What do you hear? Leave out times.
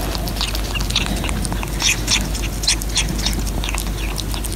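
Ferret licking and chewing Christmas pudding and cream from a bowl.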